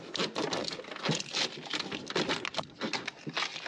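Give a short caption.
Corrugated plastic loom of a wiring harness scraping and rustling as it is worked through the firewall hole, a continuous run of scrapes and clicks.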